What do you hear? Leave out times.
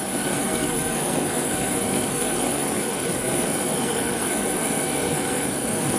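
Jet engines of a Boeing 737-800 running: a steady, even noise with a few faint steady whining tones over it.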